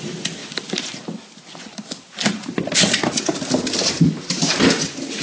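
Pembroke Welsh corgi puppy scampering indoors: quick, irregular pattering and clicking of paws, with a few louder knocks and scuffs near the middle.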